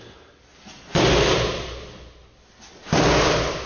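Two roundhouse kicks hitting a handheld kick shield, two heavy whacks about two seconds apart, each with a long echoing tail.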